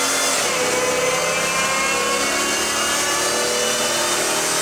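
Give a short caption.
Supercharged 454 big-block Chevy V8 with a B&M blower pulling at full throttle on a chassis dyno.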